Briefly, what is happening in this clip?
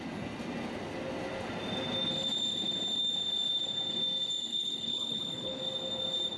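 Narrow-gauge passenger train coaches rolling slowly past over points, with a continuous rumble.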